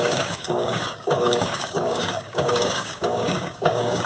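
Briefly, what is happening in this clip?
Colormaq LCA11 top-load washing machine agitating.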